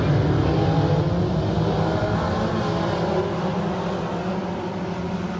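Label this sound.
race car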